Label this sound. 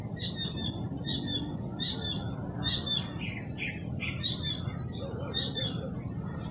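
bird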